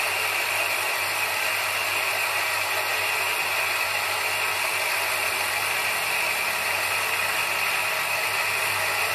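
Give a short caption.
Bench grinder running steadily as an agate cabochon is polished on its spinning wheel: a constant low motor hum under an even hiss.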